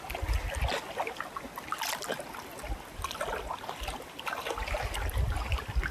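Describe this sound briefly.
Small lake waves lapping and splashing faintly and irregularly, with a few sharper splashes now and then.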